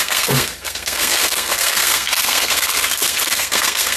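Clear plastic zip-top bag crinkling and rustling as hands open it and dig out plastic nail tips. There is a brief low sound, the loudest moment, about half a second in.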